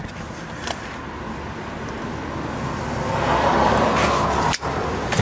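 Handling noise as a click-type torque wrench is set: a few light clicks near the start, then a scratchy rustle that swells and stops abruptly with a click about four and a half seconds in.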